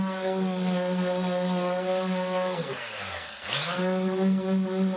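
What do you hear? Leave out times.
Small electric detail sander running with a steady motor whine while sanding old finish off a veneered wooden cabinet top.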